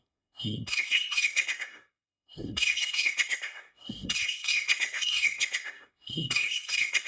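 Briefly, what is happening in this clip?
A bird calling.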